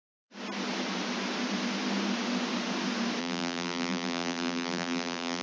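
Steady, loud hiss like static, starting abruptly just under half a second in, with a low hum underneath.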